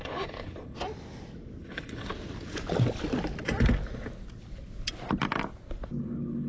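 Clunks and knocks as a Minn Kota bow-mount trolling motor is handled and lowered into the water off the bow. About five and a half seconds in, the trolling motor starts a steady electric hum.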